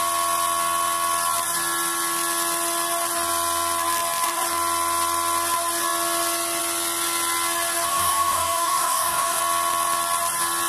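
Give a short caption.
CNC vertical milling machine cutting an aluminium block with an end mill under coolant spray.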